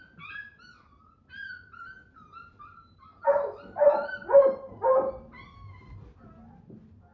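Young puppies whining and squealing in high, gliding cries, then four sharp, high-pitched yips in quick succession about halfway through, fading back to soft whimpers.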